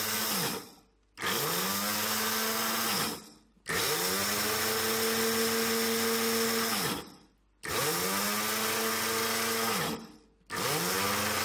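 Small electric spice grinder run in five bursts, switched on and off with its button; each time the motor whines up to speed, runs steadily while grinding seed to a powder, then winds down.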